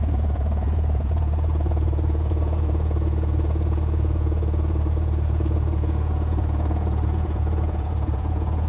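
Light single-engine airplane's piston engine and propeller running steadily at a constant pitch, heard from inside the cockpit.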